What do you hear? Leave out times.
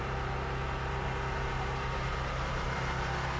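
Street ambience with a steady low hum.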